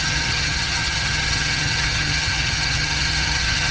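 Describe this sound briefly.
TVS Apache RTR 200's single-cylinder engine idling steadily, its carburettor fuel screw just opened a quarter turn for a richer mixture. The idle holds an even speed, almost perfect by the tuner's ear after the erratic hunting at leaner settings.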